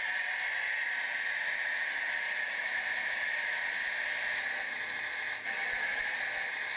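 Small electric drive motors and gearboxes of a radio-controlled Bruder CAT D5G toy bulldozer whining steadily as it drives on its tracks and pushes into gravel, with a few brief dips in the second half.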